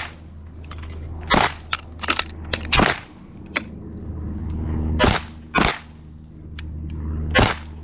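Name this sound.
pistol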